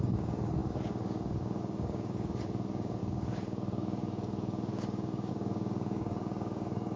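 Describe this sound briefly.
A motor running steadily: a constant low hum made of several held pitches.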